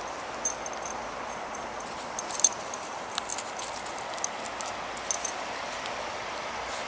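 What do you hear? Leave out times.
River water running steadily over a shallow rocky riffle, with scattered light clicks and ticks.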